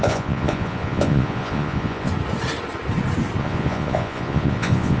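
Chewing a mouthful of chow mein, with a few sharp clicks of a steel spoon against a steel plate as more noodles are scooped up. A steady low background hum runs underneath.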